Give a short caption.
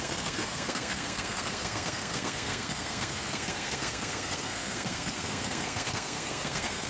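A 16,000-count firecracker roll going off in a rapid, continuous chain of loud bangs.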